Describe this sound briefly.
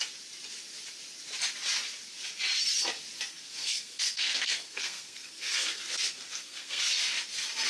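Soft copper tubing being bent by hand around a round coil template: irregular metallic scrapes, creaks and clinks as the tube rubs and knocks against the form.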